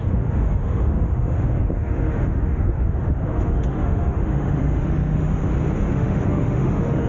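Wind buffeting a car-roof-mounted camera's microphone while driving, over a steady rumble of road and traffic noise. A low engine hum rises above it for a moment a little past the middle.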